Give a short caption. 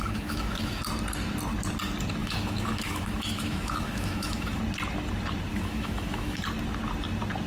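Close-up eating sounds: wet chewing and lip smacks of cheesy spicy noodles, with many scattered sharp clicks from the mouth.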